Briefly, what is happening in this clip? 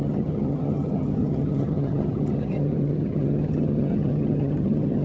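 Cabin noise of an Airbus jet airliner in its initial climb after takeoff: a steady low roar of the engines and rushing air, with no change in level.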